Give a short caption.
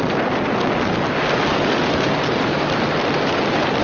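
Wind rushing over the microphone of a motorcycle at motorway speed, mixed with the bike's engine and tyre noise: a steady, loud rush with no break.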